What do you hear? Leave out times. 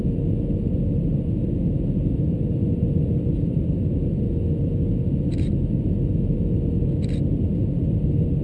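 Steady cabin roar inside an Airbus A320-214 descending on approach, from engine and airflow noise through the fuselage, with a faint steady hum.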